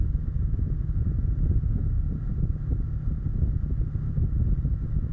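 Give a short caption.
Kawasaki Versys 650 motorcycle riding at a steady speed. Wind rumbles steadily on the bike-mounted camera's microphone, with the engine's drone mixed in and no change in pace.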